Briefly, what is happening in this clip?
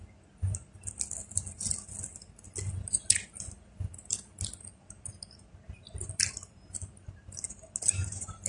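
Close-up chewing of chicken nuggets: irregular wet mouth clicks and soft low thumps of the jaw, fairly faint.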